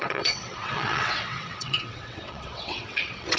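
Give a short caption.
Irregular metallic clinks and taps of steel hand tools, wrenches being handled and knocking against a wheel hub.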